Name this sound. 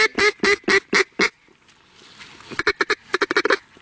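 duck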